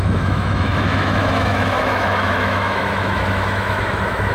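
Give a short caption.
Cars driving past one after another, a C8 Corvette convertible first and a 1961 Chevrolet Impala later. Each engine and exhaust note swells and fades as the car goes by over a steady low rumble.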